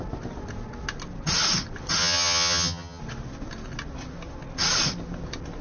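A hand wrench working the carburetor's mounting nuts: small metal clicks, and three short buzzing bursts of the tool, about one and a half seconds in, the longest lasting under a second, and again about four and a half seconds in.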